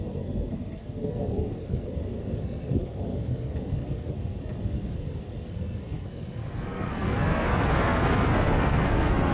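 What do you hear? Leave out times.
Thunderstorm sound: low thunder rumbling that fades in and builds.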